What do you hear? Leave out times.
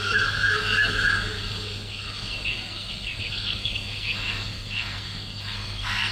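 Dawn chorus of several birds calling at once: a regular series of single repeated notes, a short trill and fast runs of notes, over a steady high buzz of insects and a low steady hum.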